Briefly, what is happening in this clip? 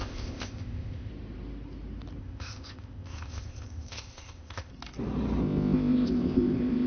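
A metal link dog chain jangling and clinking as it is shaken out of a crinkling plastic bag onto a wooden table.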